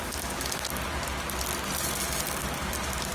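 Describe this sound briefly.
Hotteok dough frying in shallow oil in a nonstick pan: the oil sizzles and crackles steadily.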